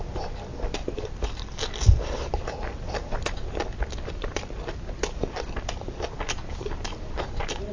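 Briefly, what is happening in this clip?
Chewing and biting meat off the bone: curried chicken drumstick and mutton leg piece eaten by hand, with frequent irregular sharp wet mouth clicks and smacks.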